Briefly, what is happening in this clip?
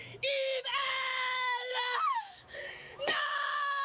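A woman shrieking in three long, high-pitched screams. Each scream trails off with a falling pitch.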